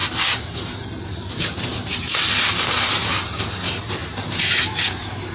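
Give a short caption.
A hand raking, scooping and rubbing through loose dry cement powder, with irregular gritty rustling scrapes.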